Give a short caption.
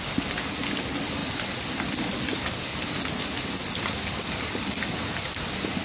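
Wood campfire crackling, with scattered sharp pops.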